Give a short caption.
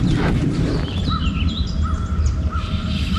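Birds calling outdoors.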